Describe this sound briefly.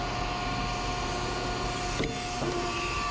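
Steady machine hum carrying several constant tones that fade in and out, with scattered clicks and knocks of metal being handled.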